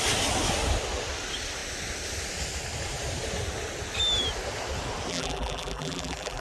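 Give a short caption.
Gulf surf breaking and washing up the beach, with wind rumbling on the microphone.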